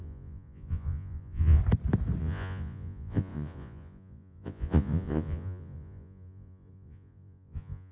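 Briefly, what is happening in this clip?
Aerial firework shells bursting.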